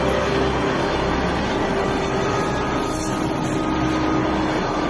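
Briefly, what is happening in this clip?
A freight train of open hopper wagons passing close by at speed: a loud, steady rumble of the wagons and their wheels on the rails.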